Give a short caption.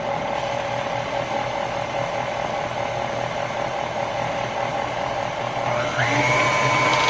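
KitchenAid Ultra Power stand mixer's motor and gearing running steadily, beating buttercream frosting in a steel bowl.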